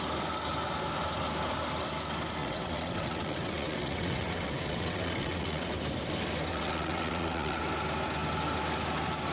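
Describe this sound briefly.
Tractor engine running steadily, powering a haybine mower-conditioner cutting hay.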